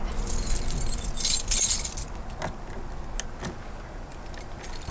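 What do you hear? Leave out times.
Light metallic jangling and clicking in scattered short bursts.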